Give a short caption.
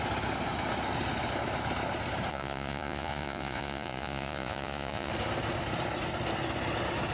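Diesel engine of a tractor-bulldozer running steadily with a fast, even clatter as the machine drives.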